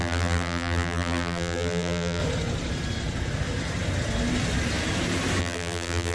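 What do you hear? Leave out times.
Steady low rumble of background street traffic, with no single distinct event standing out.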